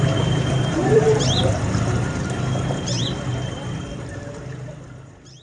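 Brown-throated sunbird calling: short, sharp, high double chirps about every second and a half, over a steady low hum. The sound fades out near the end.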